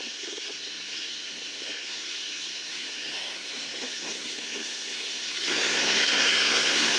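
Steady hiss of surf breaking on a beach, growing louder about six seconds in, with one sharp click shortly after.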